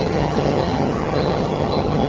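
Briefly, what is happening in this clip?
Mumbai suburban electric local train gathering speed along a platform, heard from its open doorway.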